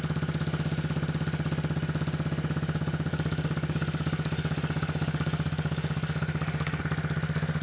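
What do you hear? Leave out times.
Honda TRX200 ATV's single-cylinder four-stroke engine cold-started on the recoil pull cord: a few pulls.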